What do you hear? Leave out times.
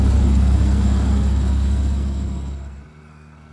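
Fishing boat's engines running underway, a loud steady low drone mixed with the rush of the wake.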